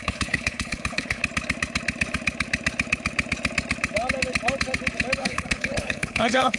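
Single-cylinder Peter diesel engine driving a tubewell pump, running with a steady, even chug. It cuts off just before the end.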